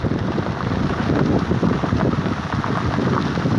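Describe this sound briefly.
Wind buffeting a phone's microphone from a moving vehicle: a loud, gusting rush that rises and falls without a break.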